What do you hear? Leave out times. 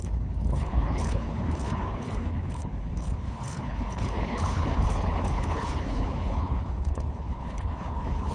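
Socket ratchet clicking in short, irregular runs as the throttle body bolts are tightened, over a steady low rumble.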